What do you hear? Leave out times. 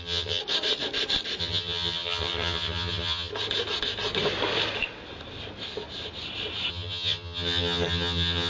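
Rolled-up 150-grit sandpaper rubbed in rapid back-and-forth strokes along the wooden barrel channel of a Marlin 925 .22 rifle stock, with a couple of brief pauses. The wood is being sanded away where it touches the barrel so that the barrel will free float.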